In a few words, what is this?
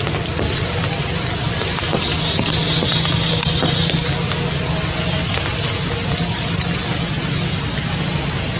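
outdoor ambience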